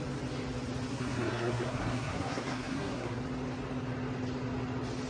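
Steady machinery hum: an even hiss with a constant low drone that does not change.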